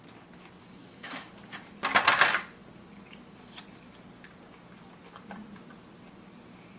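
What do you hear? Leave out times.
Handling of a styrofoam takeout box, plastic fork and small plastic sauce cup: scattered light clicks and knocks.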